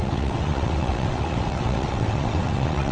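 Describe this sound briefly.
Steady road and engine noise heard inside a car cruising at freeway speed, a constant low rumble that does not change.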